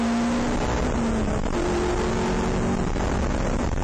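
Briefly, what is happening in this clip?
Onboard sound of a race car's engine at full throttle.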